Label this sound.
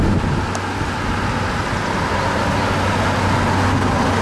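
engine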